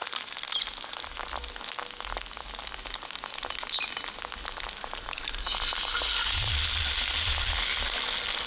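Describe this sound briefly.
Eggs frying in a cast iron skillet over a campfire: a steady sizzle with many small crackles and pops, with low rumbling in places.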